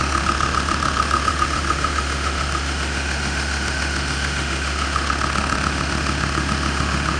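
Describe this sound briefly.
Land Rover Defender Td5 five-cylinder turbo-diesel idling steadily with an even diesel clatter. This is the engine running again just after its first start following a head rebuild with a new camshaft and injectors.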